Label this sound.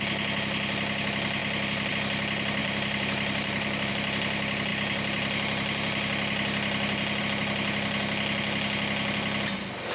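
diesel engine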